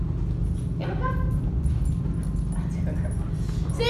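A German Shepherd puppy gives a short high whimper about a second in, over a steady low hum.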